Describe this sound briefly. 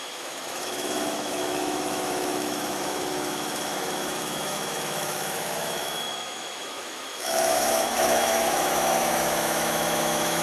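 CNC wood lathe shaping a spinning wooden blank into a leg.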